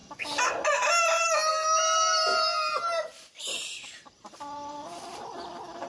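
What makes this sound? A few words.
chicken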